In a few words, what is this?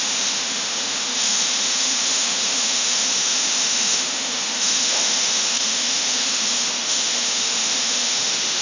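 spray gun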